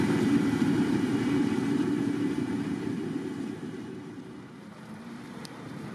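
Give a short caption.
Grimme Ventor 4150 self-propelled potato harvester running as it works the field.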